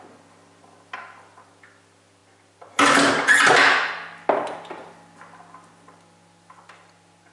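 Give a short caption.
Omega Uno grapevine grafting machine cutting cuttings.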